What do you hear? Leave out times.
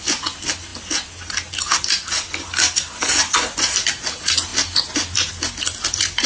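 Close-miked chewing of mouthfuls of food.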